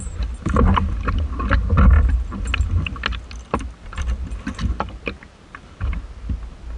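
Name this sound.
scooter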